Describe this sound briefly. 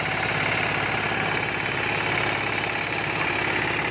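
Captain mini tractor's diesel engine running steadily under load, driving a rear-mounted rotavator that churns through dry soil.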